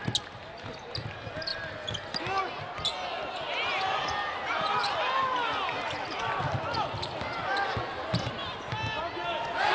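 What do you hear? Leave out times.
Basketball dribbled on a hardwood court during live play, with indistinct voices calling out across a large arena.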